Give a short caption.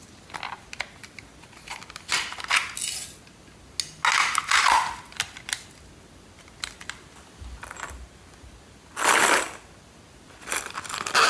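Plastic toy cases being handled and opened, with small beads and trinkets clicking and rattling in separate short bursts with quiet gaps.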